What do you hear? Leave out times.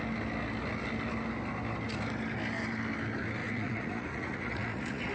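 Steady low engine hum of motor vehicles, even throughout, with a faint hiss above it.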